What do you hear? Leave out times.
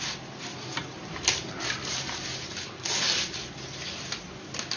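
Light handling noises as a capacitor and a pair of pliers are moved about on a foam mat.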